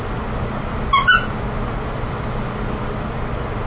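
A toy squeaker inside a plush pony, squeezed about a second in: two short high squeaks in quick succession, the second higher than the first.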